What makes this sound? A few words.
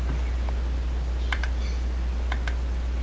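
computer mouse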